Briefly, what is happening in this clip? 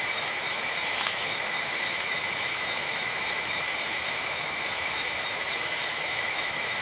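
Crickets chirping in a steady, unbroken chorus of high trills, over an even hiss.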